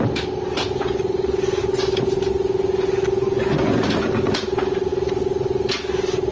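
Sandpaper scraping along a wooden carrom board frame in short hand strokes, the longest burst of rubbing about four seconds in, with a few sharp ticks. A steady pitched mechanical hum runs under it throughout.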